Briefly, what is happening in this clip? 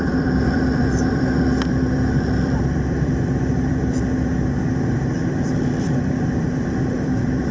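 Jet airliner cabin noise in flight: the steady drone of the engines and airflow heard from a window seat over the wing, with a constant low hum.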